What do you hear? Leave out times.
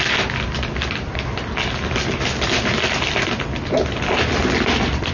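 Clear plastic wrapping crinkling and crackling as a bagged backpack is held up and turned over in the hands, with louder crackles now and then.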